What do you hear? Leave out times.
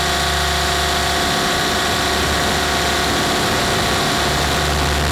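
On-board sound of a Compass 6HV electric RC helicopter in flight: a loud, steady whine of many tones from the motor, drive gears and spinning rotor.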